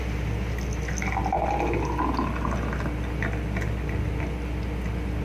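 Thick mango-and-milk drink (aamras) poured in a stream from a steel bowl into a glass tumbler, a faint liquid pouring and splashing, clearest between about one and two and a half seconds in.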